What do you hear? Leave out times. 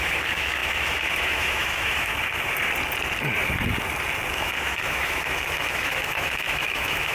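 Crackly handling noise and footsteps of someone walking along a dirt woodland trail with a handheld camera. A steady high hiss runs underneath.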